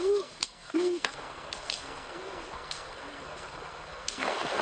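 A few sharp clicks of dry sticks being picked up, under short low calls that each rise and fall in pitch and repeat several times. About four seconds in, the steady rush of a shallow rocky stream comes in.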